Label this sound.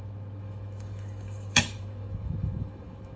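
hum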